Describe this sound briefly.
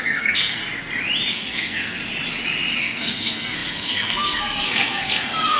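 A chorus of wild birds chirping and trilling over a steady high tone.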